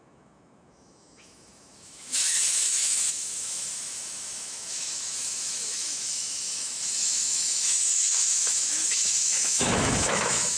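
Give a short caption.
A large crowd hissing in disapproval.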